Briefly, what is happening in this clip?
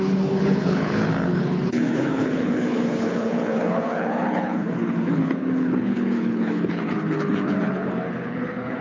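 Racing superbike engines at high revs, the pitch sweeping up and down as the bikes accelerate and brake.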